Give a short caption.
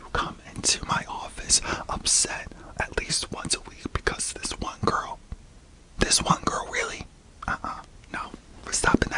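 A man whispering phrase after phrase, with short pauses between.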